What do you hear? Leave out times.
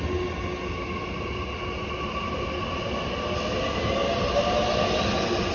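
Nishitetsu 9000 series six-car electric commuter train pulling away from a station: the traction motors' whine climbs steadily in pitch as it speeds up, over the rumble of the cars on the rails.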